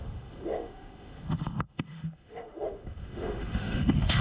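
A dog barking several times in short separate barks, over a low rumble. A louder rushing noise builds near the end.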